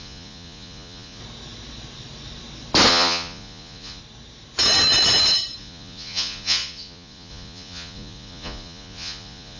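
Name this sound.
nail gun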